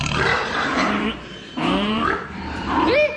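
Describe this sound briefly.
Pigs in concrete pens grunting continuously.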